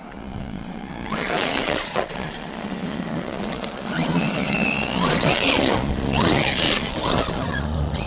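Custom 1/10 scale ARRMA Siren 6S electric RC truck driving on gravel. A high motor whine comes briefly near the start and again about four seconds in, and there are three bursts of tyres spraying gravel, the loudest about five seconds in.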